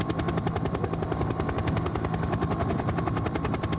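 Helicopter rotor chopping steadily with a rapid, even beat: the ambient sound of a TV camera helicopter over a bike race.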